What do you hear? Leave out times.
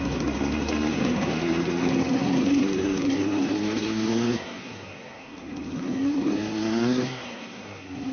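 A 2022 Beta 300RR's two-stroke engine idles.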